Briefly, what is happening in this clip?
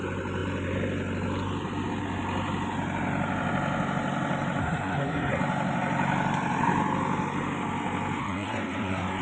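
A JCB backhoe loader's diesel engine running steadily while the machine works.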